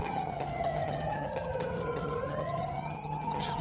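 Police car sirens wailing: two slow rising-and-falling tones out of step with each other, one sweeping down for about two seconds while the other climbs, over a low rumble.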